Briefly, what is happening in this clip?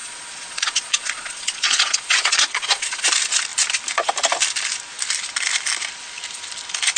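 Plastic hair dryer being taken apart by hand.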